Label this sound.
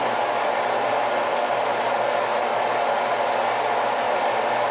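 fan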